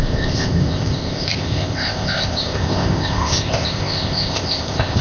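Wind buffeting the microphone, loud at first and easing over about a second into a steady low rumble. A bird chirps a quick run of short high notes over it, and two dull thuds come close together near the end.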